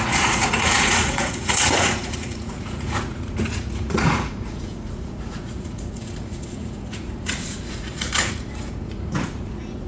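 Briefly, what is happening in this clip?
Brown packing paper and plastic wrap rustling and crinkling as it is pulled off and crumpled, with scattered clicks and light knocks.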